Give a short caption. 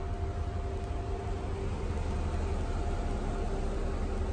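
Passenger ferry under way: a steady low engine rumble with wind and water hiss on the open deck.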